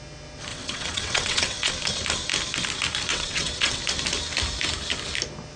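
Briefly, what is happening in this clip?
Small tracked robot driving forward.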